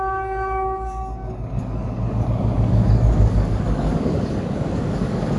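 Class 60 diesel locomotive's horn, its note ending about a second in, followed by the rumble and clatter of the locomotive and its empty flat wagons running past on the line.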